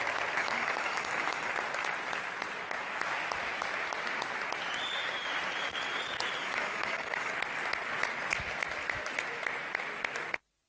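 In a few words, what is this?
audience applause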